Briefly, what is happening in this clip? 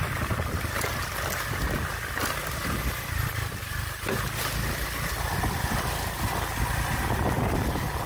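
Motorbike engine running on the move.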